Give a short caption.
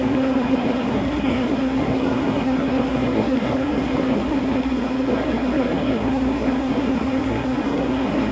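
A steady machine drone: one constant hum with a fainter overtone, over an even rushing hiss, unchanging in level.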